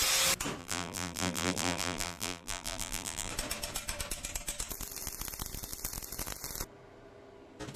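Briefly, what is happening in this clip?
A few light knocks of steel stock being handled.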